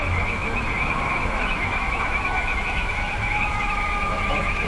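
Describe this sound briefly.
Evening outdoor ambience: a steady, high chirring chorus over a low hum, with the faint, tinny sound of a drive-in speaker playing movie-trailer audio.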